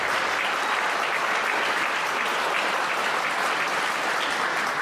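An audience applauding, many people clapping in a dense, steady patter.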